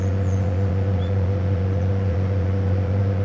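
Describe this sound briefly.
Yagisawa hydroelectric power station running: a steady, unchanging low electrical hum with a stack of higher overtones above it, over a faint even hiss.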